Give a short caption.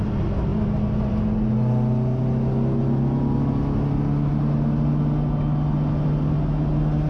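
Race car engine heard from inside the cockpit, under track driving.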